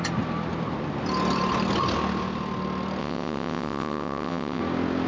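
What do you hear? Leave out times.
Rental go-kart running at race pace, heard onboard.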